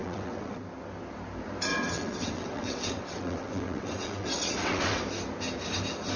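Metal spatula scraping and rasping against an appam pan in repeated strokes as it loosens a cooked appam, loudest about four and a half seconds in. It follows a short metallic clink about one and a half seconds in as the pan's steel lid is lifted off.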